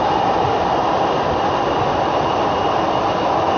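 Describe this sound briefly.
Train running out of sight, a steady rushing rumble with a whine that sinks slightly in pitch as it slowly fades.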